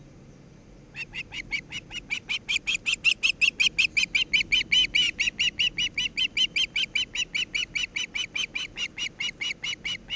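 Osprey calling close to the nest camera: a long run of short, sharp whistled notes, about five a second, starting about a second in and lasting nearly ten seconds, loudest in the first half.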